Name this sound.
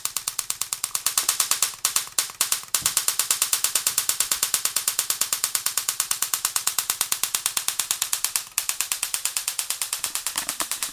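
electric spark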